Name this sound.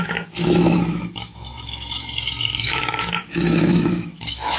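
lion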